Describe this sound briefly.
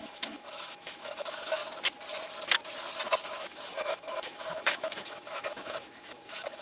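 Emery cloth rubbing and scraping on the shaft of an LG front-load washer's spider arm in irregular quick strokes, polishing the bearing seats clean of crud before new bearings go on.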